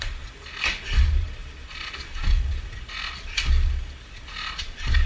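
A pry bar levered again and again into the edge of a wooden window frame fitted with shattered laminated burglar-resistant glass. About five strained strokes, roughly one a second, each a dull thud with scraping and creaking of metal on wood and glass, plus one sharp click about a second in. The wooden frame is not giving way.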